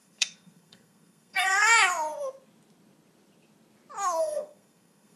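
African grey parrot vocalising: a drawn-out call that rises and falls, then a shorter call that falls in pitch, preceded by a single sharp click.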